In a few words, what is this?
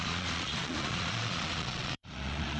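traffic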